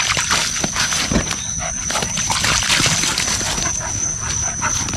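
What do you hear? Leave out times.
A puppy splashing and pawing in a shallow muddy puddle, in bouts of splashing with quieter stretches in between.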